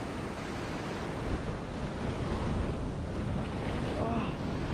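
Ocean surf breaking and washing against rocks below, a steady rushing wash of water.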